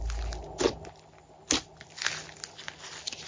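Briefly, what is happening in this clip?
Hands squeezing, folding and pressing a large lump of glossy slime, with irregular sticky clicks and pops as trapped air is squeezed out.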